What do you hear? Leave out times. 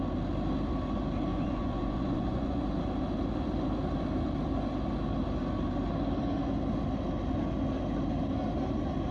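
JCB backhoe loader's diesel engine running steadily while the backhoe arm digs and swings soil into a tipper truck: an even drone with a faint high whine.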